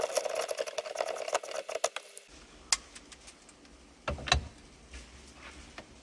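Socket ratchet spun quickly to run a steering-wheel nut down its shaft: a fast, dense run of clicks for about two and a half seconds. About four seconds in comes a single loud knock as a torque wrench goes onto the nut.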